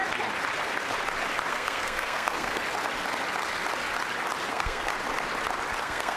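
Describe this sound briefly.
A large audience applauding steadily and at length, with voices faintly under the clapping.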